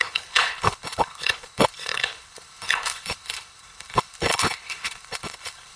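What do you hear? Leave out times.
Carving knife slicing shavings from a green-wood spoon: separate short scraping cuts at an uneven pace.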